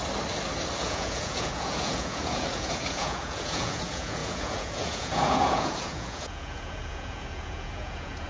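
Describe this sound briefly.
A large farm-building fire burning: a steady rushing noise with crackling.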